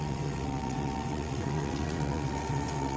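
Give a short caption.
Case 81P hydraulic excavator running under load as its arm lifts an uprooted tree stump.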